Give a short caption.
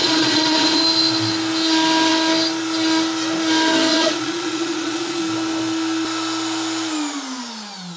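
Makita trim router on a CNC spinning at speed, its bit cutting a profile through plywood with uneven bursts of cutting noise.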